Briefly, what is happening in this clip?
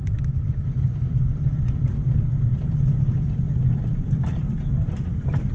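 A 7¼-inch gauge miniature locomotive running along the track: a steady low drone with scattered sharp clicks.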